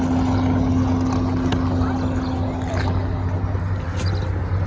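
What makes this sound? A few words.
motor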